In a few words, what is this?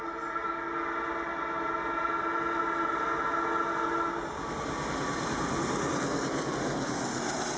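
diesel locomotive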